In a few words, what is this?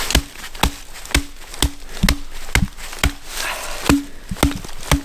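wood chopping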